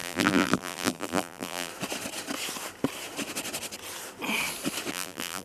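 Hand mixing damp method-feeder groundbait in a plastic bucket: irregular gritty rustling and scraping, loudest about half a second in.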